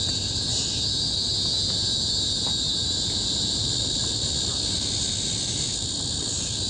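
A chorus of cicadas shrilling without a break, a loud, steady, high-pitched drone.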